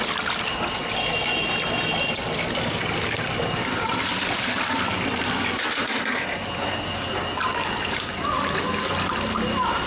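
Water splashing and sloshing in a stainless steel basin as chillies are rubbed and rinsed by hand, with water running from a tap into the basin. Scattered small knocks and splashes come through over the running water.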